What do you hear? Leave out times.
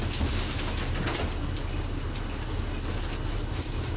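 Dog's collar tags jingling in short, scattered bursts as the dog moves about.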